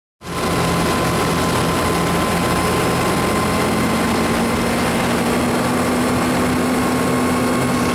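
Mowag Duro all-terrain truck driving at a steady speed, heard from inside the cab: an even engine drone with road and wind noise. It cuts in after a moment of silence just under half a second in, and a steady hum joins about three and a half seconds in.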